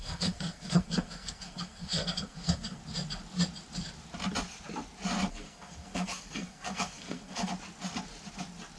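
Hand file scraping the end-grain and round recess of a small wooden clamp jaw in quick, short, irregular strokes, faint.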